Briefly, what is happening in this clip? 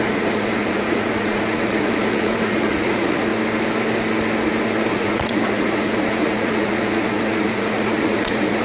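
A steady machine hum over a hiss.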